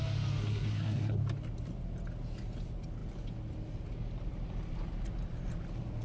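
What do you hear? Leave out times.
Car engine and road noise heard from inside the cabin as the car rolls slowly, a steady low hum.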